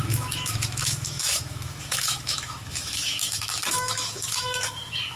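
Plastic food wrappers crinkling and rustling as they are handled and opened, in an irregular scatter of sharp crackles.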